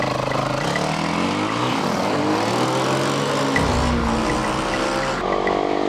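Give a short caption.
Small engines of a dirt bike and a quad bike revving hard as they accelerate, the pitch climbing and dropping several times, at moments with two engine notes crossing.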